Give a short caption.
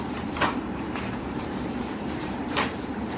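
Folding baby walker being lifted and opened out by hand.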